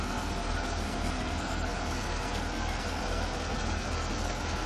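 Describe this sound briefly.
Fiat 480 tractor's diesel engine running steadily, driving a threshing machine that is threshing pearl millet, with the thresher's continuous mechanical din over the engine's fast low pulsing.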